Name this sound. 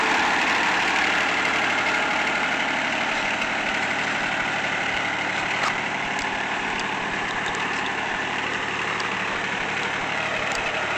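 tractor engine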